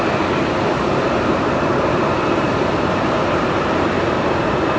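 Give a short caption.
Airbus A300-600 freighter's jet engines on final approach: a steady rush with a faint high whine that comes and goes.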